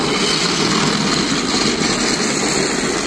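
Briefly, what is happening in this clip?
Battery-powered plastic toy trains running on plastic track.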